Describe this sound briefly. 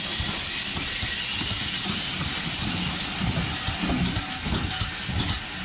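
Hawthorn Leslie No. 3931 saddle-tank steam locomotive approaching and passing close.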